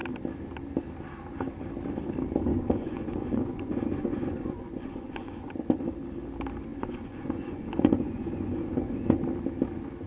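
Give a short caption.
Steady wind rushing over the camera microphone in paraglider flight.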